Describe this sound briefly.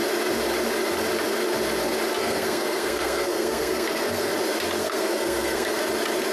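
Kenwood stand mixer motor running steadily as it beats pancake batter.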